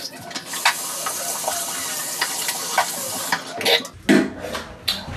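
Bathroom sink faucet running water into the basin for about three and a half seconds, with small clicks and taps, then shut off; a loud knock follows just after.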